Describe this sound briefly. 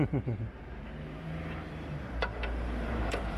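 A passing road vehicle.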